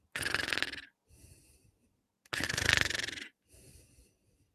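Mock snoring: two loud snoring breaths about two seconds apart, each followed by a softer breath out.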